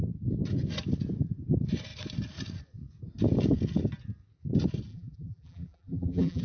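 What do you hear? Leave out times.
Wooden-handled spade cutting into and scraping loose, dry garden soil in several strokes, with gritty crunches, over a low rumble.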